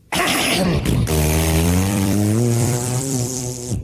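Propeller airplane engine starting up. A sudden loud burst of noise with a click comes first, then a steady engine note that climbs slowly in pitch as it spools up.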